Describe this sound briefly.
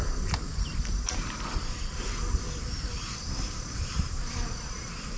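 Insects chirping.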